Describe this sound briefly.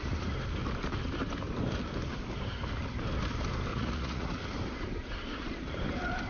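Mountain bike descending a dirt singletrack at speed: wind rumbling on the camera microphone, with tyre noise on dirt and the bike rattling over bumps.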